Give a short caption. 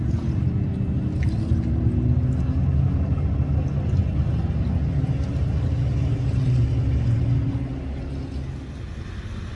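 Speedboat engine running hard at speed, a loud low rumble whose note wavers slightly up and down.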